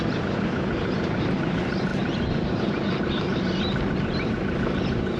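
A steady low mechanical hum, like an engine running, with short high bird chirps scattered over it.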